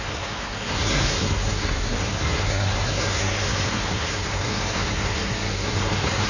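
A motor running steadily with a loud rushing noise over it, getting louder about a second in and then holding steady.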